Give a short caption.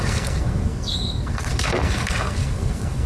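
Water splashing and sloshing at a small fishing boat, over a steady low rumble.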